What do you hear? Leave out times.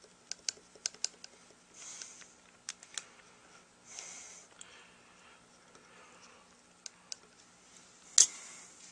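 Small stainless steel tool clicking and tapping against a hard rubber tenor sax mouthpiece as it smooths epoxy putty in the baffle. The ticks are quick and light and come in irregular runs.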